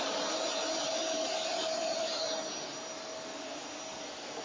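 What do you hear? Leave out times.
Light scraping and clicking of a flat metal tool on the small plastic watch frame, taking off old adhesive.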